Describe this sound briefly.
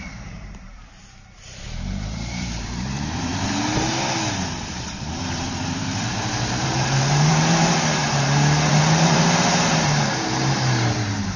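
Opel Frontera's engine revving up and falling back repeatedly as the 4x4 works through deep mud and water, with the spinning wheels churning mud.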